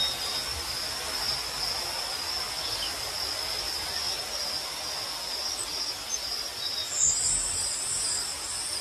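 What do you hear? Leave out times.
Crickets trilling steadily at one high pitch.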